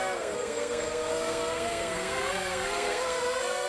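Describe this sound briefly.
Brushless motors and propellers of a QAV250 FPV quadcopter running on a 4S battery, heard through its onboard camera. A loud buzzing whine rises and falls constantly in pitch as the throttle changes through the flight.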